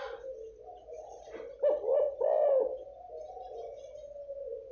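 Female spotted dove (tekukur) cooing: a low, continuous purring coo, broken about two seconds in by three loud coos in quick succession. It is a female's call of the kind used to lure silent males into calling.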